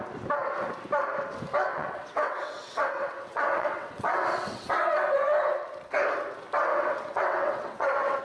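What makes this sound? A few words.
dog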